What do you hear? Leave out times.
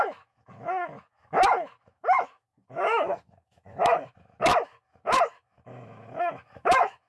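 A playful dog vocalising.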